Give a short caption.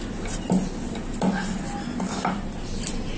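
Rolling pin knocking and clicking against a wooden rolling board as papad dough is rolled out thin and handled: about six short, sharp knocks at uneven intervals.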